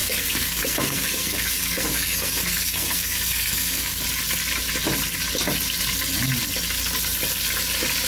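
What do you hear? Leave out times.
Lamb pieces sizzling in hot oil in an aluminium pot, a steady frying hiss. A wooden spoon stirs and scrapes the meat, with occasional knocks against the pot.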